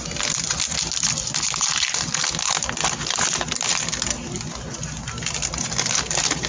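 Foil wrapper of a Pokémon booster pack crinkling as it is handled and opened: a dense run of crackles that thins out about four and a half seconds in.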